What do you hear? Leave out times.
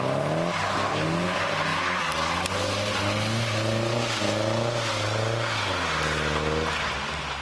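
Nissan 240SX engine revving up and down over and over while drifting, over the hiss of tyres and spray on wet tarmac.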